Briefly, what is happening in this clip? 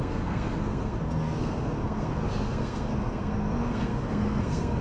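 Steady low rumble of vehicle traffic.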